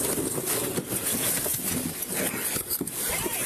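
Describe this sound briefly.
Body-worn camera microphone rubbing and scraping against clothing during a close struggle, a loud, hissy rustling noise.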